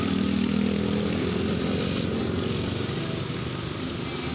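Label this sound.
vehicle engine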